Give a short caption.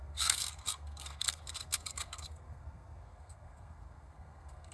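Small metal clicks and rattles of a manual staple gun being loaded: a strip of staples worked into its open magazine.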